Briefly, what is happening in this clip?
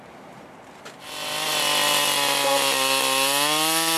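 Two-stroke chainsaw ripping a plank lengthwise from a log.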